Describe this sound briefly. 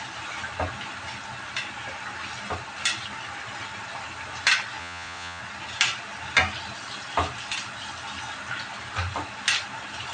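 Kitchen tap running steadily into a sink.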